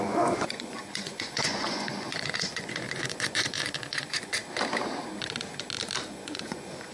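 A model train's electric motor hum dies away about half a second in. After that come irregular small plastic clicks and rattles as the model crane lifts the derailed model coach by its hook.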